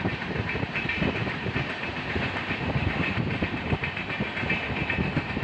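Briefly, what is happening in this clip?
Kerala Express passenger coach running on the rails, heard through an open door: loud, steady wheel-and-rail noise with a clickety-clack.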